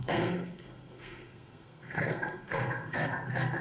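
Tailor's shears cutting through heavy wool fabric on a cutting table: a sharp click about a third of a second in, then a run of short crunching snips, a few a second, in the second half.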